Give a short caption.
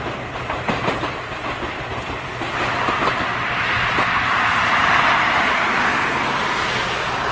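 Ichibata Electric Railway 3000 series electric train (ex-Nankai 21000 series) running along the line, its wheels clicking over the rail joints.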